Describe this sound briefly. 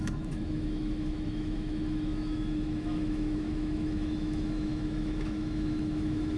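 Boeing 767-400ER jet airliner heard from inside the cabin: a loud, steady rush of air and engine drone with several steady humming tones.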